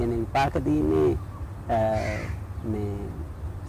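A man speaking Sinhala, with a short bird call, a crow's caw, about two seconds in.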